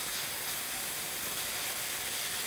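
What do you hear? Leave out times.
Diced pork, onion and carrot sizzling steadily in oil in a large pan, stirred with a wooden spatula that scrapes and taps against the pan a few times.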